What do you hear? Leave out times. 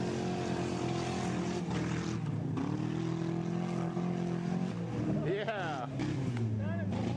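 Car engines revving up and easing off again and again as two derby cars manoeuvre and ram each other, with a few sharp knocks along the way.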